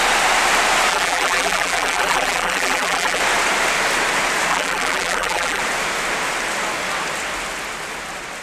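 Audience applauding, a dense, even clapping that begins to fade away near the end.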